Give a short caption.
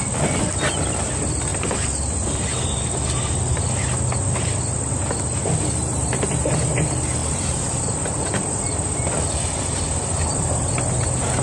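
Steady high insect trilling.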